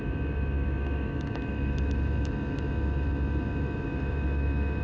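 Airbus A320's jet engines at climb power heard inside the cabin during the climb out after takeoff: a steady deep rumble and rushing noise with several steady whining tones on top. A few faint ticks come in the middle.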